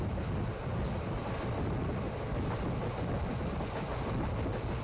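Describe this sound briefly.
Express train's passenger coach running at speed, heard from its open window: a loud, steady rumble of wheels on the rails with air rushing past.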